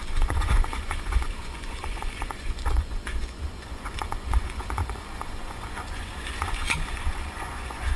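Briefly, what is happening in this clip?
Riding noise picked up by a bicycle-mounted camera: wind buffeting the microphone and the tyres rolling and rattling over the path.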